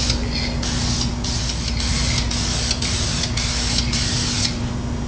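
Aerosol can of Australian Timber Oil spray stain hissing as it is sprayed: two short bursts, then one long spray of about three seconds that stops shortly before the end.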